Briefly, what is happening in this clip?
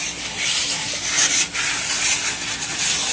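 High-pressure washer jet spraying water onto a truck's wheel and chassis, a steady hiss with a faint steady hum underneath.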